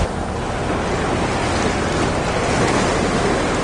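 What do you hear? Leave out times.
Wind and sea rushing past a sailing yacht on the open ocean.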